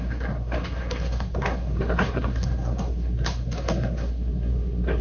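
Small Allen wrench turning the handle screw of a die-cutting machine as it is tightened: light, irregular clicks and small scrapes of metal on metal and plastic.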